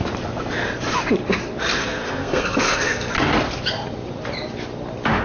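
A door banging and knocking as it is pushed and shut, with two loud sharp bangs about three and five seconds in among smaller knocks.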